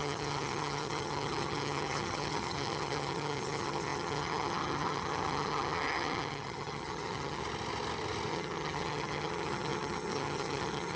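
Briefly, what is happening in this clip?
Turbocharged no-prep drag cars' engines idling loudly and steadily at the starting line.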